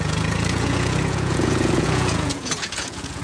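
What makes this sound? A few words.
tractor engine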